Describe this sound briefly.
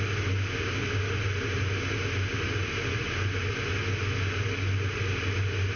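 Van's RV-9A light aircraft in cruise: its piston engine and propeller give a steady, unchanging drone with a low hum under a rushing hiss of airflow.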